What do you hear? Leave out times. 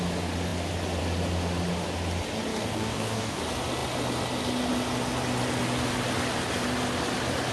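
Mountain valley stream flowing, a steady rush of water.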